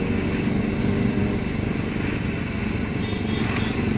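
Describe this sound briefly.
A large group of motorcycles running and revving on the road, heard from among the riders.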